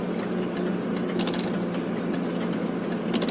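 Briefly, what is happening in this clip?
Brass clock strike-train works clicking as the movement is turned by hand.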